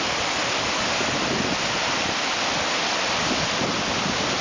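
Loud, steady rush of river whitewater pouring over a weir.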